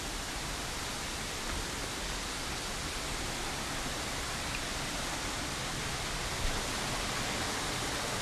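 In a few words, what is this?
stream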